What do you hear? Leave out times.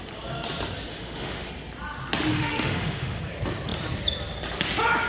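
Badminton play in a large echoing gym hall: a string of sharp racket strikes on the shuttlecock and other thuds at uneven intervals, with voices talking in the background.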